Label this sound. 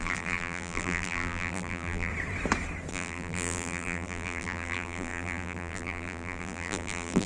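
birds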